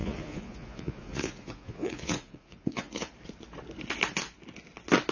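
Crinkling, rustling and scratching of a shipping package being picked and pried open with tweezers, in irregular sharp ticks and scrapes.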